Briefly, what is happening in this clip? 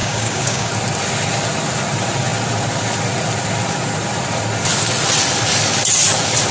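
Metal spatula scraping and turning cauliflower and potatoes in a metal kadai as they dry-fry and sizzle.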